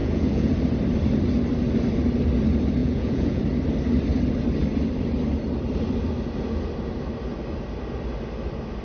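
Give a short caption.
Diesel-hauled freight train passing over a concrete viaduct: the locomotive's engine and the wagons rolling on the rails make a steady low rumble.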